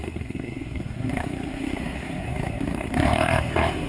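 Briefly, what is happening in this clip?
Dirt bike engine revving up and down while riding a rough trail, with the rattle and scrape of the bike over bumps.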